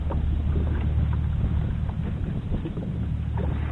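Steady low rumble of a fishing boat on open water, with faint scattered ticks and knocks.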